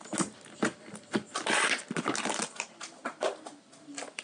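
Gold slime in a clear plastic tub being handled and tipped: a string of short sticky clicks and crackles, densest a little under two seconds in, with one sharp click about three and a half seconds in.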